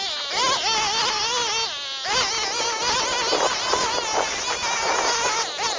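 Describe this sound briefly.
Black Max 4-cycle gas string trimmer running at high revs while cutting thick weeds and brush, its engine buzz wavering up and down in pitch as the line meets the growth, with a few stretches held at a steady pitch.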